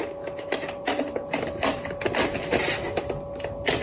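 Plastic clicks, knocks and scraping as a detachable scope is pushed and wiggled onto a Nerf blaster's rail, several sharp irregular clicks, harder to seat than expected.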